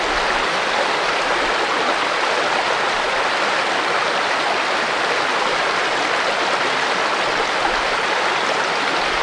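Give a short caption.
Shallow rocky stream running over and between boulders: a steady rushing, babbling flow of water.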